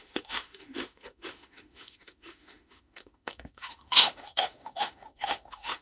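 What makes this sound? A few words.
chewing snacks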